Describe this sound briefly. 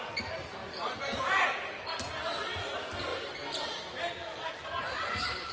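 A basketball bouncing on a hardwood gym court, with repeated short knocks, under the voices of spectators talking in the stands.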